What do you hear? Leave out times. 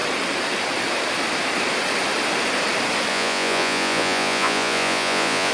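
Steady outdoor rushing noise, even and unbroken.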